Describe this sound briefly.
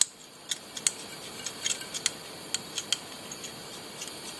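Scattered light clicks and ticks, about fifteen of them at irregular intervals, from fingers, thread and tools handling a fly in a fly-tying vise.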